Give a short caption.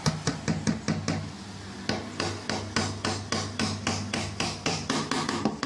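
Hammer driving small nails through 8 mm marine plywood into a wooden frame.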